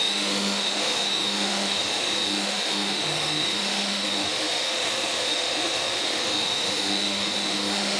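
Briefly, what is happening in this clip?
Festool Rotex RO 125 dual-action sander with a 180-grit disc sanding a hardwood block, its dust extractor running through the hose.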